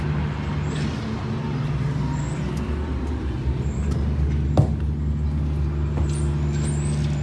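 Steady low machine hum, with one sharp click about four seconds in.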